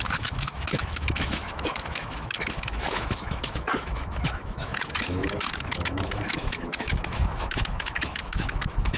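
Dense, irregular clattering and knocking from handling steel wheels, tyres and tools while changing a pickup's wheels.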